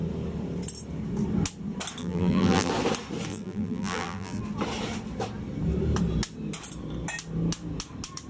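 Hammer blows on thin steel sheet held over a small steel anvil stake: an irregular run of sharp metallic taps, several a second at times, as the sheet is shaped into a curve.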